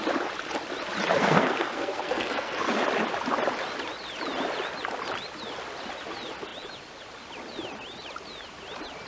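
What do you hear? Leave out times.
Small waves lapping on a lakeshore.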